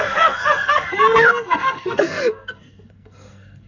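Laughter in a quick run of short 'ha-ha' bursts that stops about two and a half seconds in.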